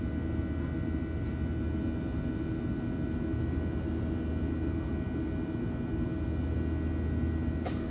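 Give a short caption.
Boeing 737-800's CFM56 jet engines heard from inside the passenger cabin: a steady drone with several steady whining tones over a low rumble, holding constant throughout.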